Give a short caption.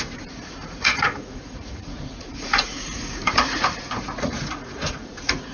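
Hands handling power supply cables and plugging in SATA power connectors inside a PC case: irregular plastic clicks, taps and cable rustling.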